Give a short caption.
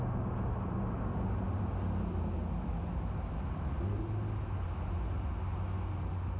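Donkervoort D8 GTO-40's turbocharged five-cylinder engine running loudly under way through a road tunnel, with tyre and road noise.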